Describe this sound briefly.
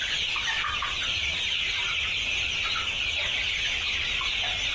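A large flock of young Nati cross (native crossbred) chickens cheeping and clucking, many short high calls overlapping without a break.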